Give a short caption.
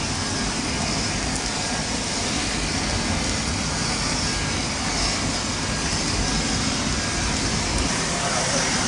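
A motorcycle burning.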